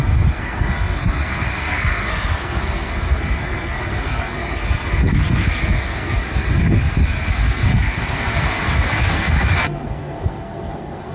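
Distant jet engines of a Boeing 757-200 rolling along the runway: a steady rushing noise with a faint whine, with gusts of wind buffeting the microphone. About nine and a half seconds in it cuts off suddenly to a quiet low hum.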